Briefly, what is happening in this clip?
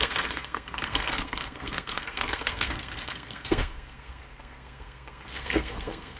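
Plastic bag of seasoned seaweed flakes crinkling and rustling as it is handled, in a dense run of crackles.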